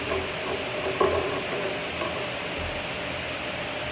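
A few light clicks of coloured pencils being handled on a table, then a pencil colouring on paper, over a steady room hiss.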